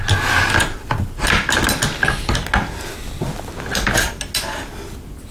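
Irregular metallic clicks and clinks of steel parts being handled and fitted on a Browning 1919 machine gun's receiver during reassembly, with the loudest cluster about one and a half seconds in and scattered clicks after.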